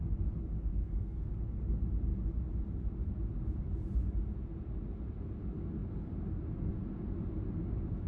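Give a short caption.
Road and engine noise inside a moving car's cabin: a steady low rumble.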